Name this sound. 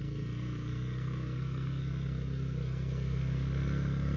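ATV engine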